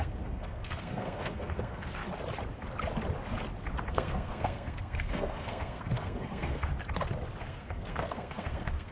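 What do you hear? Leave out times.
Outrigger canoe under way: water splashing and rushing past, with wind rumbling on the microphone.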